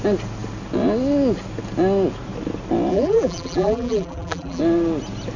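Spotted hyena giggling: a series of about seven short, pitched calls, each rising and then falling, spaced roughly a second apart.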